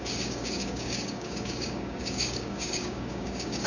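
Candy sprinkles being scattered over muffin batter in a muffin tin: faint, on-and-off light rattling over a steady low hum.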